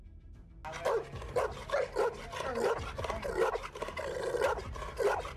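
Large mastiff-type dog barking over and over in a steady run, a little under two barks a second, starting about half a second in.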